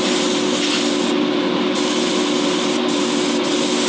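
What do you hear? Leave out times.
Airbrush hissing steadily as it sprays candy paint, over a steady motor hum.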